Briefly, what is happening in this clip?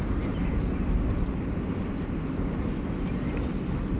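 Distant, steady drone of a fleet of motorboats speeding out to sea together, a low rumble that eases off slightly as the boats move away.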